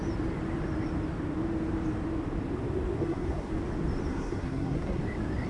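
Breeze buffeting the microphone over open countryside, with a steady low drone from a distant engine underneath and a few faint high chirps.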